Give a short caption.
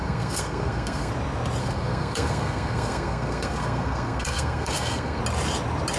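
Metal spatulas tapping, chopping and scraping on the chilled steel plate of a rolled-ice-cream griddle.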